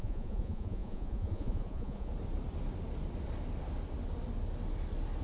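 Steady low rumble of a Star Ferry's engine running under way, mixed with water and wind noise, with a faint high whine that rises slightly in pitch.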